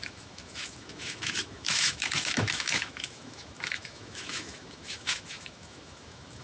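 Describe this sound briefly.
Wet paper netting being handled, scrunched and pulled apart by hand: short bursts of crinkling and tearing with quiet gaps between them.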